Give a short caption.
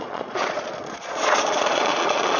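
Skateboard wheels rolling over asphalt and ramps, swelling and fading as the boards pass, with sharp clacks and knocks of board pops and landings.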